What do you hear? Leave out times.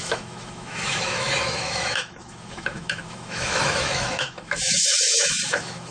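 Scoring stylus drawn along the grooves of a scoring board, pressing score lines into cardstock.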